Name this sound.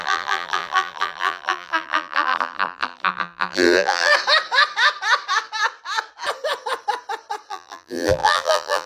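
laughter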